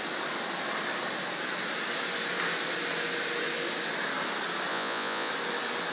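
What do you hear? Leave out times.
Vacuum cleaner running steadily, a high whine over the rush of its airflow, as it is used on a dog's coat.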